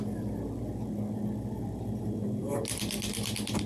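Posca paint marker being shaken, its mixing ball rattling inside: a quick run of about ten clicks lasting about a second, near the end.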